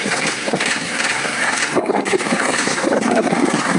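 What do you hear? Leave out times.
Farm tractor engine running while its front loader lifts and places a scrap car.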